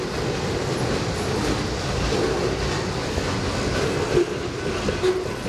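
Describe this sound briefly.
Loaded railroad flatcars of a long freight train rolling past close by: a steady, loud rumble of steel wheels on rail with repeated clacks over the rail joints.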